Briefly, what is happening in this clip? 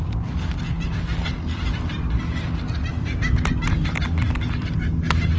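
Birds calling.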